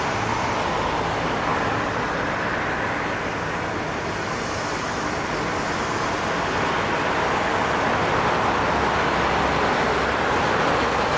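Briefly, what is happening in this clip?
Passing road traffic.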